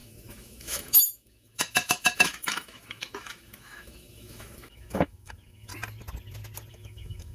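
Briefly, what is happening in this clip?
Metal parts of a Mercury 110 9.8 hp outboard's lower unit being handled and worked loose at the water pump housing: scattered clicks and light clatter.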